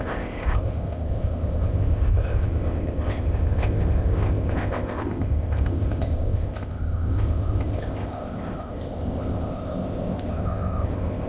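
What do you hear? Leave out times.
Caterpillar 140M motor grader's diesel engine working under load as the blade pushes soil, its level rising and falling with the throttle.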